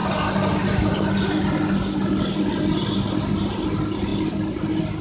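Fiat tractor engine running steadily while it pulls a manure spreader, whose beaters fling manure out with a dense rushing hiss. Both grow slowly quieter as the rig moves away.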